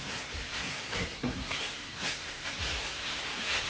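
Plastic bag and tissue paper crinkling and rustling as a packaged shirt is pulled out of a cardboard box, with a few deep falling bass thuds underneath.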